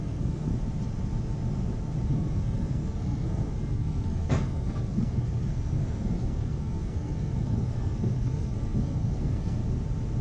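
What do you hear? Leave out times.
Passenger train running along the line, heard from inside a 25T coach: a steady low rumble from the wheels on the rails.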